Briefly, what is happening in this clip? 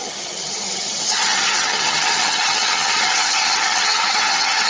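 Steam locomotive letting off steam.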